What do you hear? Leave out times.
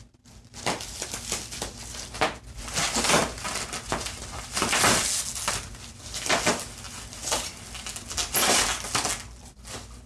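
Plastic bubble wrap crinkling and popping as a border collie bites and tugs at it, a near-continuous run of sharp pops and crackles with only brief pauses.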